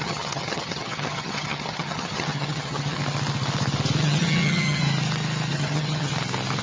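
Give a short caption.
Steady rain falling, a continuous hiss.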